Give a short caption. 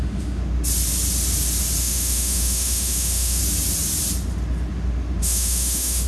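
Air-fed paint spray gun hissing in three bursts as the trigger is pulled.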